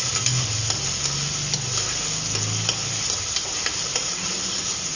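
Chopped onions sizzling in hot oil in a stainless steel pressure cooker as they are stirred and sautéed, the spoon scraping and ticking against the pot now and then.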